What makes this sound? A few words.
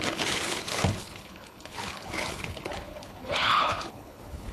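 blender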